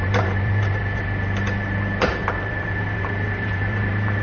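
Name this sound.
screwdriver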